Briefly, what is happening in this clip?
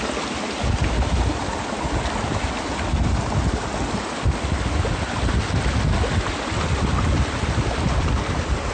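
Small mountain stream rushing and splashing in little cascades between granite boulders, a steady water sound.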